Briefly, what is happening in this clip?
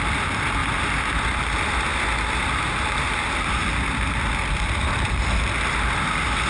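Steady wind rushing over a skydiver's camera microphone during a descent under an open parachute, an even hiss with no breaks.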